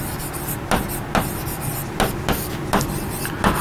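Marker pen writing on a board: faint scratchy strokes broken by about six short taps as letters are put down.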